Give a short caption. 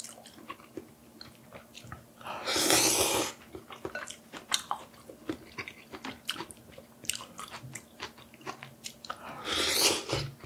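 A person eating pho close to the microphone.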